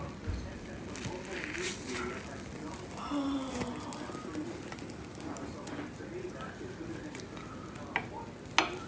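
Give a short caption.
A spatula scraping and tapping in a glass baking dish as a square of baked egg, cheese and biscuit casserole is cut and lifted out onto a plate. Soft scrapes and squelches, with a few sharp clicks.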